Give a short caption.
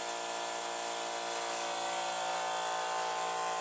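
A machine running steadily with a constant, many-toned mechanical hum, unchanging in pitch and level.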